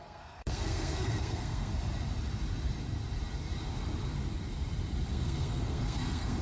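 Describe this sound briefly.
Jet engines of a departing Boeing 737-800 (CFM56-7B turbofans).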